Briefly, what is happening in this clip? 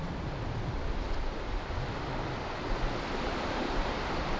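Surf breaking and washing up a sandy beach in a steady rush, with wind gusting on the microphone.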